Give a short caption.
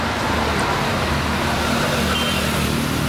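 Road traffic noise: a steady low engine drone from vehicles running on the road.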